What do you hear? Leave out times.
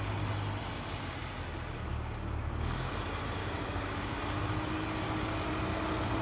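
Truck-mounted crane's engine running steadily, its pitch stepping up and down several times as the hydraulic crane is worked to lift the transformer.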